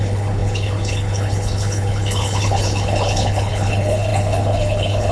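Washed yeast slurry (yeast and water) running from a fermenter bucket into a glass mason jar. It starts faintly about half a second in and grows fuller from about two and a half seconds in. This is the stage where washed yeast is drawn off into jars to keep as starters.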